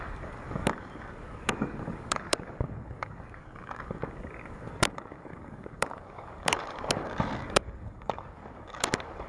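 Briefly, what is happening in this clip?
Fireworks going off.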